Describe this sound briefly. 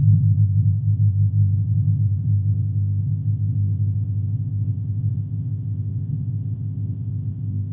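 Steady low hum with no change in pitch or level.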